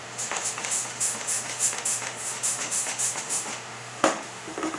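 Trigger spray bottle of degreaser squirting rapidly, about four squirts a second, for about three seconds. Near the end a single sharp knock, the loudest sound, followed by a brief low ring.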